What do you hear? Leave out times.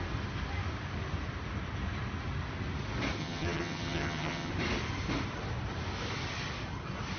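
Freight train of covered hoppers and tank cars rolling past close by: a steady low rumble with wheels clacking over the rail joints, and two louder spells of high hissing from the wheels.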